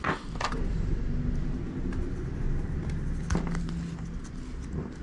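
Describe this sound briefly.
Close handling of a rubber stamp-carving block and craft knife on a wooden table.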